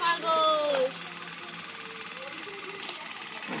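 A person's voice in the first second, one drawn-out falling vowel, then a steady background hum for a couple of seconds, with talking starting again near the end.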